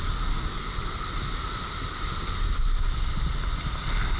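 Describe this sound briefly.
Fast-flowing river and the El Meco waterfall rushing steadily, with wind rumbling on the microphone.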